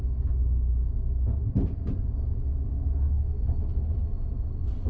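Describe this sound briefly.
SNCF AGC multiple unit heard from its cab as it accelerates out of the station.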